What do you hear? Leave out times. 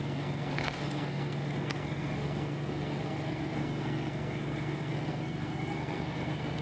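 Detroit Diesel 6V92TA two-stroke V6 diesel of a Nova Bus Classic city bus running steadily under way, heard from inside the passenger cabin, with a faint steady high whine over the low engine drone.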